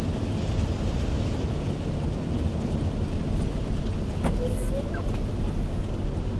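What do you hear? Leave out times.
Inside a Mercedes-Benz car driving in the rain.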